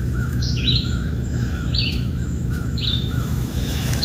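A bird repeating short, high, falling chirps about once a second, faint over a low steady background rumble.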